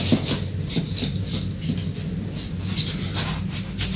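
A cat clawing and kicking a fabric catnip kicker toy on carpet: a string of short, faint scratchy scrapes and rustles over a low steady hum.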